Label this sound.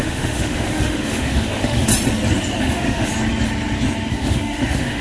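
train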